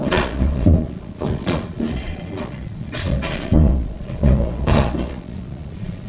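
A string of irregular knocks and scraping bumps, about eight over five seconds, the loudest near four and five seconds in.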